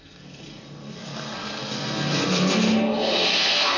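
Strings inside a grand piano being rubbed and scraped, a rasping noise that swells over about three seconds to its loudest near the end, with low string tones ringing under it.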